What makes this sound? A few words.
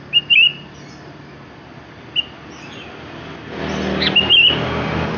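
bulbul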